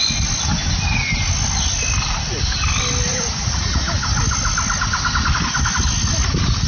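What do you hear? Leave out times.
Outdoor ambience: wind rumbling and gusting on the microphone.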